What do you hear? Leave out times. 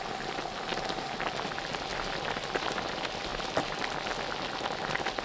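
Broth boiling hard in a pan over a Swedish fire log: dense, rapid bubbling and popping, with crackles from the burning wood.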